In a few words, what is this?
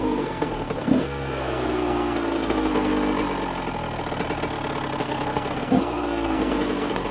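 dirt bike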